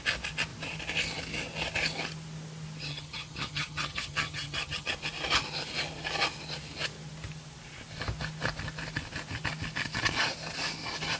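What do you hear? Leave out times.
Pressed eyeshadow being crushed and scraped in its palette pans with a dotting tool.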